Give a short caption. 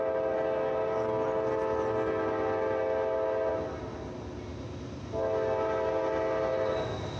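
Norfolk Southern freight locomotive's Nathan K5LA five-chime air horn blowing for a grade crossing.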